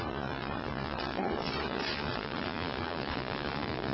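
Steady hiss of recording noise during a pause in speech, with one brief soft sound about one and a half seconds in.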